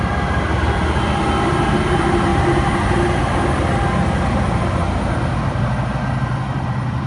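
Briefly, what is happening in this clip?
Commuter train of bilevel coaches rolling past with a steady rumble of wheels on rail, growing louder as its diesel locomotive passes.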